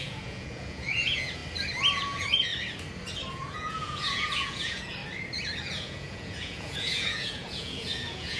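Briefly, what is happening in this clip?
A flock of cockatiels chirping and calling without pause: many short overlapping chirps, with a couple of longer whistled notes.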